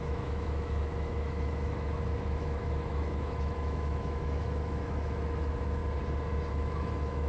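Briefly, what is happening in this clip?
Steady machinery hum and low rumble in a subway station, with one steady humming tone and its overtones.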